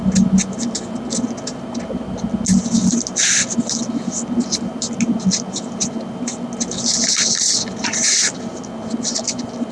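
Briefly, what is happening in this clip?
Paper rustling and crinkling, with many small ticks, as a vinyl decal sheet on its backing and transfer paper is rolled around a pencil and pressed into a curve by hand.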